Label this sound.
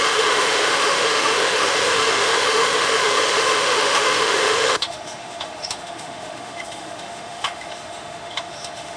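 blower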